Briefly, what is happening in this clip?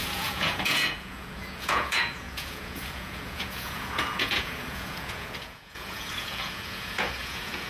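Kitchen clatter.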